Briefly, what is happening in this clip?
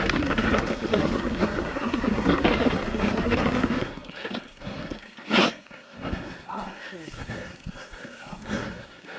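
Mountain bike riding over rough trail: continuous tyre and drivetrain rumble with frame and chain rattle.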